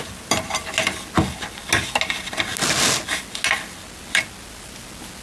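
Light, irregular clicks and taps of hands handling a model fire engine's hose reel and small aluminium hose nozzle, with a brief soft rustle midway; the clicks die away about a second before the end.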